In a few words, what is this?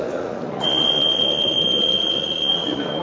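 fencing scoring machine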